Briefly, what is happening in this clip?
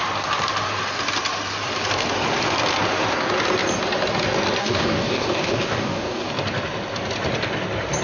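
Märklin H0 model trains (Ludmilla diesel locomotives hauling wagons) running on metal M-Track, climbing a viaduct: a continuous rolling noise with rapid clicking of wheels over rail joints and a faint motor whine.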